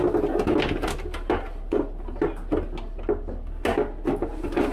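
Plastic cover of a water-purifier filter case being pressed and snapped down onto the case: a run of sharp plastic clicks and knocks, about one or two a second, with a burst of handling noise at the start.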